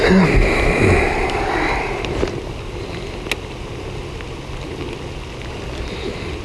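Steady hiss of light rain in the open air, with a brief low voice sound about half a second in and a couple of faint clicks.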